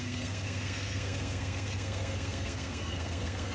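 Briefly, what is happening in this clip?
GE P40DC diesel-electric locomotive's prime mover running steadily with a deep, fast chug.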